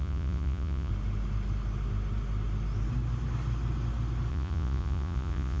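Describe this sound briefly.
Excavator's diesel engine running steadily, heard from the operator's cab.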